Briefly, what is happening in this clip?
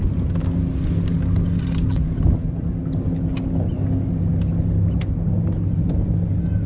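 A motorboat's engine droning steadily in a low hum, with a few small clicks and taps over it.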